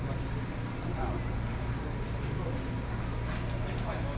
Zhongli Station, Taoyuan County - in the Station hall
in the Station hall, Sony PCM d50+ Soundman OKM II